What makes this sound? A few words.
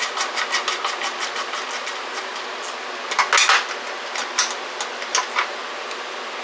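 ratchet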